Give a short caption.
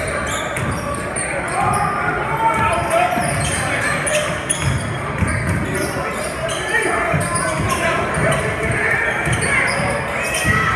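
Basketball being dribbled on a hardwood court during live play, over the steady chatter of a crowd in a large gym.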